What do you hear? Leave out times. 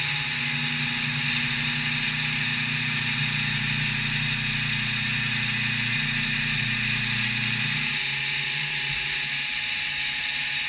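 CNC milling machine running a machining operation.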